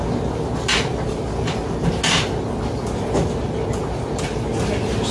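A few sharp plastic clicks and knocks from tubing and compression-nut fittings being handled and fitted together, the loudest a little over two seconds in.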